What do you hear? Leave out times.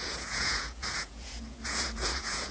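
Wooden graphite pencil writing cursive on lined paper: the lead scratches across the paper in quick strokes, with short pauses between words.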